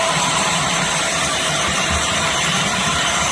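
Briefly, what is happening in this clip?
HO scale model freight train of gondolas running on the layout track: a steady mechanical clatter of small wheels on rail that eases slightly as the last cars pass.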